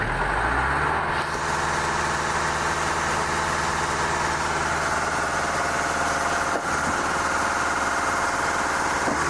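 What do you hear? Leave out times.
Trailer-mounted concrete pump and transit mixer running steadily at a constant engine pitch while concrete is fed into the pump's hopper and pumped.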